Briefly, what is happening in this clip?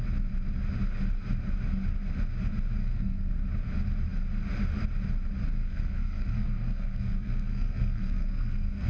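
Steady low rumble of a VW Tiguan driving on a gravel track, tyre and wind noise picked up on the bonnet outside the cabin.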